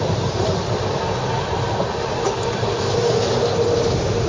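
An articulated tram rolling past close by: a steady rumble of its wheels on the rails, with a couple of sharp clicks about two seconds in.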